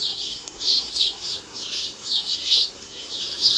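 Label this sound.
bird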